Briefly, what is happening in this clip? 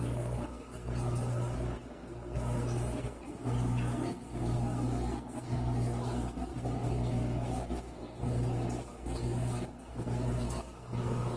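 Aquarium pump humming with water moving through the tank.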